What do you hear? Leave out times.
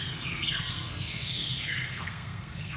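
Birds calling: many short, falling chirps, overlapping and repeating throughout, over a steady low hum.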